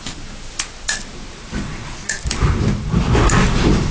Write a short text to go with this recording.
In an underground cement mine, drops are falling from an inclined tunnel.